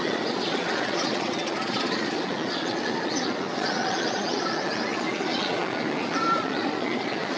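Several birds chirping and calling at once, short high notes and brief trills overlapping throughout, over a steady outdoor background hiss.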